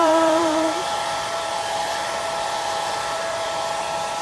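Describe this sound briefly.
Handheld hair dryer blowing steadily, its motor giving a constant whine over the rush of air, drying chalk paste on a sign.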